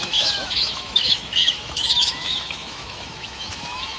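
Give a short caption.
A troop of wild macaques calling.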